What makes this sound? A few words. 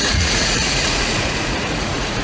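waves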